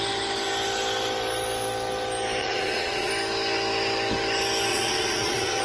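Harbor Freight compressed-air paint spray gun hissing as it sprays, over the steady hum of a running motor, most likely the air compressor feeding it. The hiss eases off for a moment about halfway through, then comes back.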